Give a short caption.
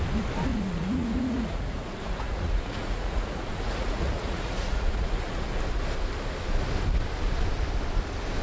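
Rushing, churning water of fast current and standing waves, with heavy wind buffeting the microphone.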